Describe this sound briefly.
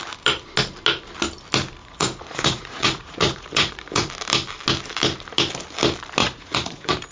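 Antler billet striking the edge of a flint adze blank.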